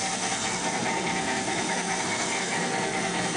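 Wasino Meister V3 CNC surface grinder slot grinding a hardened S7 steel punch. The wheel runs with a steady whine while the table strokes back and forth at about 300 strokes a minute, giving a rapid, even pulsing.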